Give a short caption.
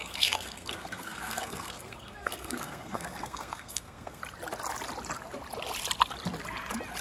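Kayak paddle strokes in calm water: irregular splashes and drips from the paddle blades.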